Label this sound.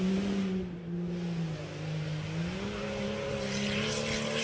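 jeep engine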